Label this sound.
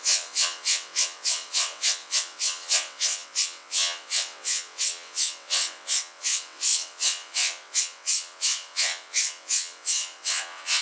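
ratchet wrench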